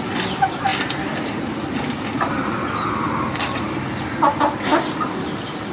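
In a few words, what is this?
animal call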